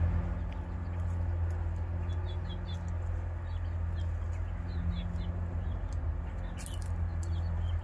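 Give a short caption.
Flock of backyard hens and a rooster foraging and clucking softly.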